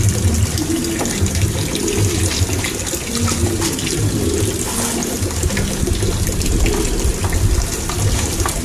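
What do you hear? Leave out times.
Tap water running steadily into a plastic tub, a continuous splashing hiss.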